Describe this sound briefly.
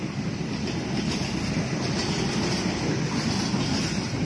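KAI diesel-hauled passenger train approaching and passing.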